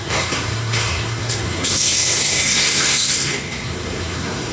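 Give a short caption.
Steel tubes being bent on a hand-lever tube-bending jig.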